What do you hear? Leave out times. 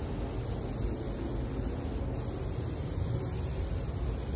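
Compressed-air paint spray gun hissing steadily as paint goes onto a car body, over the low rumble of the spray booth's air handling.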